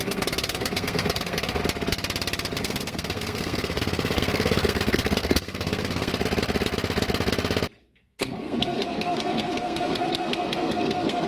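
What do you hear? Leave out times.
A Massey Ferguson 35 tractor engine running.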